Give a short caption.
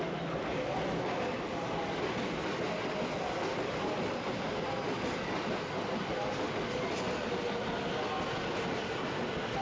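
JR West Special Rapid Service electric multiple-unit train pulling into the platform and slowing: a steady rumble and clatter of wheels over the rails.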